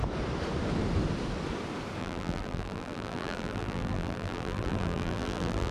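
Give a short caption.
Ocean surf breaking and washing over lava rocks, with wind buffeting the microphone.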